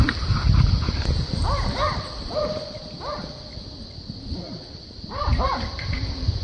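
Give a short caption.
Young border collie barking in short clusters of yelping barks.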